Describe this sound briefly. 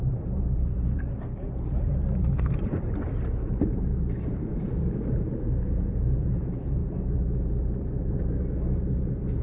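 A boat's engine idling steadily, a low even hum, with faint voices in the background.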